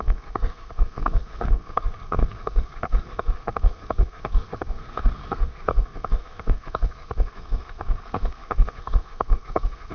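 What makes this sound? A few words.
footsteps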